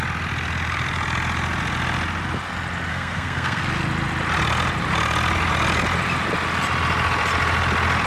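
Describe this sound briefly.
Swaraj 744 tractor's three-cylinder diesel engine running steadily under load as it pulls a tillage implement through the field.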